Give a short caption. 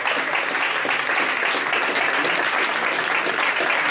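Audience applauding: dense, sustained hand-clapping from a packed room.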